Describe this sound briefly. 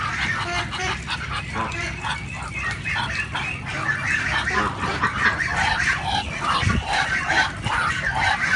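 Muscovy duck calling close up.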